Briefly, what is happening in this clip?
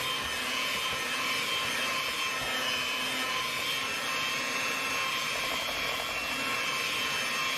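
Electric hand mixer running steadily, its two beaters churning through thick sweet potato pie filling in a bowl, with a constant motor whine.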